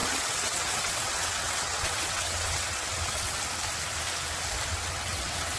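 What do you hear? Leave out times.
Ground spice paste sizzling steadily in hot oil in a pan, just after a splash of water was added; the sizzle slowly dies down.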